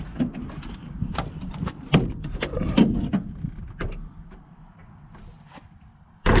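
Irregular knocks, clicks and rustling as a camera is handled and set down inside a small plane's cabin, then one loud, sudden thump near the end.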